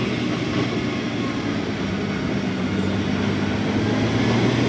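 Heavy truck's diesel engine labouring up a steep dirt grade, a loud steady drone that grows a little louder as the truck comes closer.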